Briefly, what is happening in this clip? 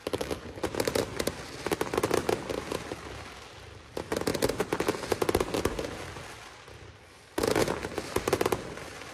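Fireworks display.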